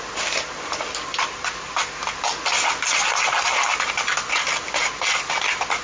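A metal blade scraping and stirring thick cement-based aquarium glue paste in a plastic tub. The quick, repeated rasping strokes start faint and become busier and louder after about two and a half seconds.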